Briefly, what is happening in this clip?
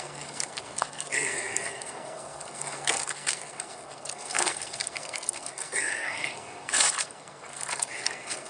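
Wet hydraulic cement being stirred and scraped around a plastic bucket with a wooden stir stick: irregular scrapes and knocks of the stick against the bucket.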